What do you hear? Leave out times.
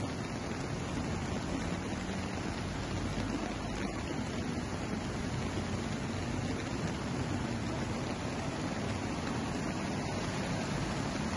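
Steady rushing noise of heavy rain and flowing floodwater on a street, with traffic moving through the water.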